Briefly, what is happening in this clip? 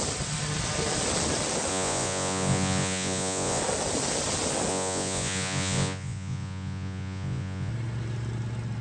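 Pressure washer blasting a concrete gate post: a hissing high-pressure spray over the steady hum of the washer's motor.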